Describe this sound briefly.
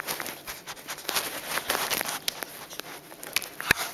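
An old dog panting right at a collar-mounted microphone, in repeated spells, amid a constant patter of clicks and knocks from the camera and collar rubbing and moving as she searches.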